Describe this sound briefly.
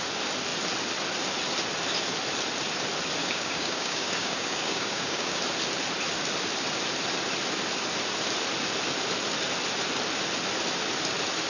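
Steady heavy rain falling without a break: a dense, even hiss with many small drop ticks.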